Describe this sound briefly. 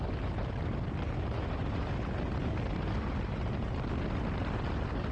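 1967 Triumph T100R Daytona's 500cc parallel-twin engine running at a steady cruise on the road, its exhaust note mixed with wind and road noise.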